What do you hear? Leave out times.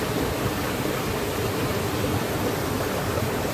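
Steady rush of a shallow forest stream running over rocks.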